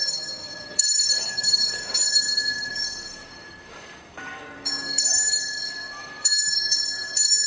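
A small high-pitched metal bell rung several times at uneven intervals, each ring fading over about a second, with a steady lower ringing tone beneath.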